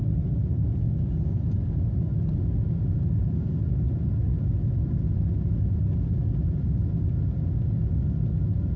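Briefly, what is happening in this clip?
Steady cabin noise inside a Boeing 777 airliner in flight: the even, low rumble of the engines and airflow.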